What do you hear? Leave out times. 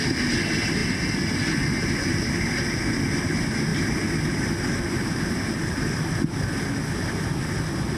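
Servo drive machine and the coupled DC shunt-wound generator on a test bench running down as the speed is turned down toward standstill.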